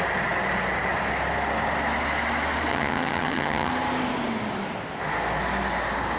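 Tour coach's diesel engine running as the bus passes close by and pulls away, its engine note dropping about four and a half seconds in, over steady street traffic.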